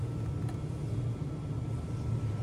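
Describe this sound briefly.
Steady low hum and rumble of a convenience store's refrigerated display cases and ventilation, with a faint steady high whine over it.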